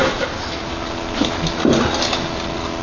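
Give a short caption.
Rummaging in the trays of an open suitcase.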